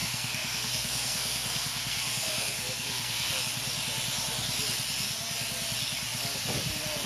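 Overhead-drive sheep-shearing handpiece running steadily through the fleece: an even hiss over a rapid, regular mechanical chatter. A few sharp knocks near the end.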